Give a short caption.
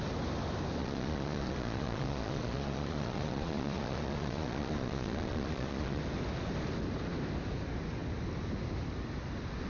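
Single-engine propeller plane's engine and rushing wind on a wing-mounted camera, as the plane lands and rolls out on a grass strip.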